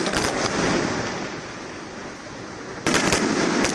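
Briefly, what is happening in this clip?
Aerial fireworks shells bursting: a rapid run of sharp bangs, several close together, with crackling between them.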